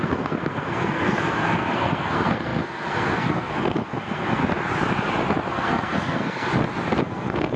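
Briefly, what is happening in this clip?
Road traffic passing on a busy multi-lane road, a steady rush of car tyre and engine noise.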